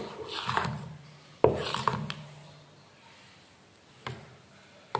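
Steel spoon scraping and knocking against the sides of a steel bowl while stirring a thick milk-powder batter, with a few sharp taps spread through.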